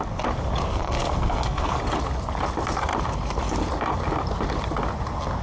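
Footsteps and the rattle of carried gear as an airsoft player moves, with irregular clicks and knocks over a low rumble of the body-worn camera rubbing against clothing.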